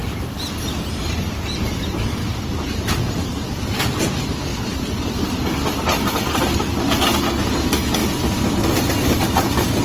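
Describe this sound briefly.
Diesel-hauled work train passing at low speed: the locomotive's engine drones steadily while wheels click over rail joints.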